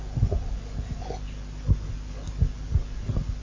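A man drinking from a mug and swallowing close to a head-worn microphone: about five soft, low thumps over a steady low electrical hum.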